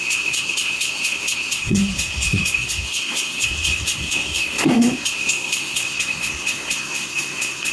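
Sawmill machinery running steadily with a fast, regular ticking, about four or five ticks a second. Two heavy thuds come about one and a half and two seconds in as a log is dropped onto the sawdust-covered ground.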